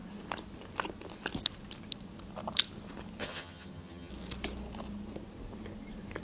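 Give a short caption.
Close-miked chewing of a soft canteen-style pizza bun, with many small wet mouth clicks scattered throughout.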